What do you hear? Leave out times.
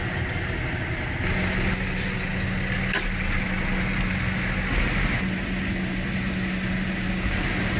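Steady low rumble of street traffic.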